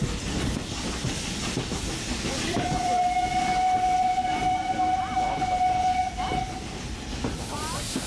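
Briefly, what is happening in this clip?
Moving steam train riding over the rails, its wheels clattering and rumbling.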